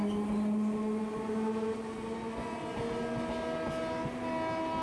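Indian Railways WAP4 electric locomotive's air horn sounding one long, steady multi-tone blast as the train approaches at speed, over the low rumble of the train on the rails.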